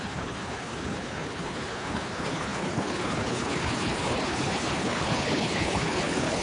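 Creek water rushing through small rapids between granite boulders, a steady rush that grows a little louder in the second half.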